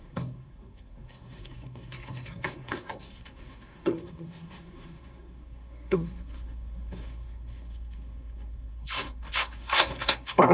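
Hand work on a wooden subwoofer box while a port is glued in: a few scattered knocks and rubbing, then a quick run of loud rubbing and scraping strokes about nine seconds in.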